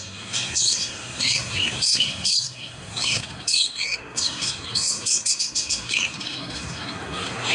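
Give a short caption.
Many caged lovebirds, cockatiels and finches calling together: a dense chatter of short, high chirps overlapping one another.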